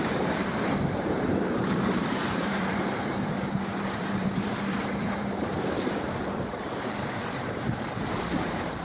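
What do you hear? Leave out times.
Strong wind buffeting the camcorder's microphone, with choppy waves washing in, in gusts.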